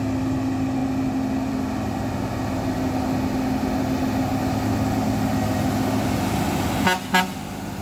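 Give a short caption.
Truck and pickup engines pulling slowly up a steep climb, a steady low engine drone.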